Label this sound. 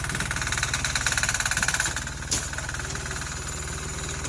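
diesel engine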